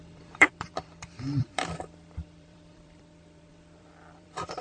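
Light clicks and knocks from a plastic oil jug as engine oil is poured through its spout into the engine's filler neck, mostly in the first two seconds and again briefly near the end, over a faint steady hum.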